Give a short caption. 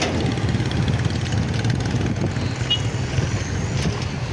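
Road traffic: a steady low rumble of truck and car engines passing on a busy street.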